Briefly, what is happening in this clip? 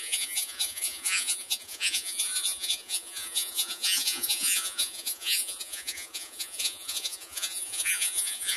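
Little black cormorant nestlings calling in the nest.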